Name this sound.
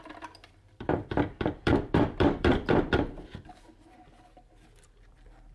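pouring liquid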